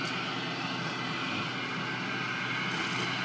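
Jiutu soldering fume extractor running steadily, its fan pulling air in through the flexible hose with an even rushing hiss over a low motor hum.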